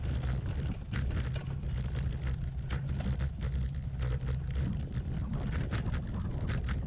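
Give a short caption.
Bicycle rattling and rumbling over rough cobblestones: a dense, steady, loud rumble with constant rapid clattering jolts as the wheels hammer across the stones.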